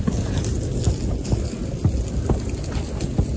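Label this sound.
footsteps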